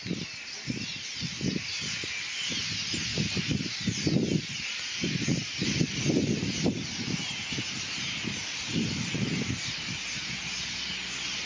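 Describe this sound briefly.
A large flock of European starlings chattering, squeaking and whistling all at once in a dense, unbroken chorus. Low, gusty rumbles come and go underneath.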